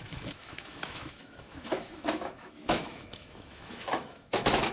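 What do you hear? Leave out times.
Irregular knocks, clunks and scrapes of fishing gear and the camera being handled and moved about.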